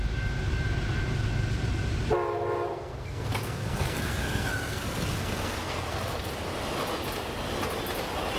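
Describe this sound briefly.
Amtrak P42 diesel locomotive sounding its horn, a steady chord over a heavy engine rumble, as it approaches at speed.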